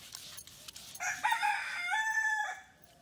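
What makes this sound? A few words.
rooster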